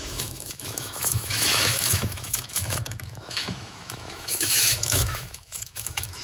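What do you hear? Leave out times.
Hands pulling a wiring harness and its plastic clips loose under a car's dashboard.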